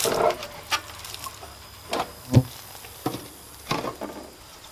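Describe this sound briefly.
Scattered clicks and knocks of a small solar panel being worked loose from its mounting bracket by hand.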